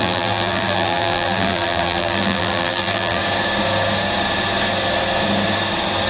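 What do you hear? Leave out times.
Bakery machinery running with a steady electric motor hum, an even drone that does not change in pitch or level.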